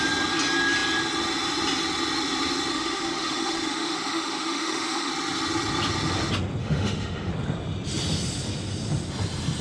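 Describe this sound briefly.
Archive recording of a Great Western steam locomotive: train noise with one sharp click.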